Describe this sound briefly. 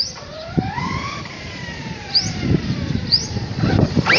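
Redcat Kaiju brushless electric RC monster truck driving on dirt, its motor whine rising and falling in pitch with the throttle.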